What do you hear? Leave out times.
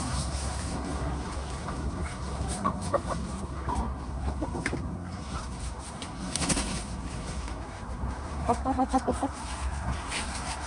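Domestic hens clucking as they forage.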